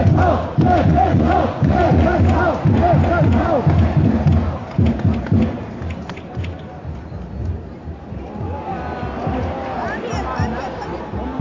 mainz: stadion am bruchweg - the city, the country & me: football stadium of fsv mainz 05, south stands
the last minutes of the match, hamburger sv scores a goal an wins 1-0 over mainz 05, the fans of mainz 05 call the scorer an asshole and the referee a cheat
the city, the country & me: october 16, 2010
Mainz, Deutschland, 16 October 2010